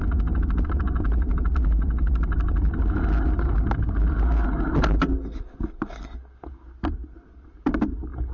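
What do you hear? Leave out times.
Wind buffeting the microphone of a camera riding on a moving bicycle: a loud steady rumble with scattered rattles and knocks from bumps.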